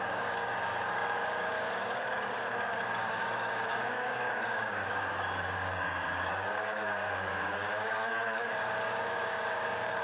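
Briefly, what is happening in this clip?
DJI Phantom quadcopter's motors and propellers buzzing steadily, heard from the action camera it carries.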